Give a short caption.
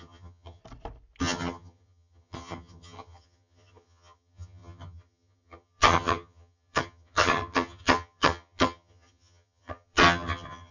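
Heavy thunks, cracking and crunching as a crumbling particleboard speaker box is broken apart by hand and with a hammer. The blows come in irregular bursts.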